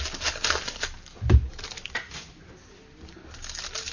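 Foil trading card pack being torn open, its wrapper crinkling and crackling, with a single dull thump about one and a half seconds in.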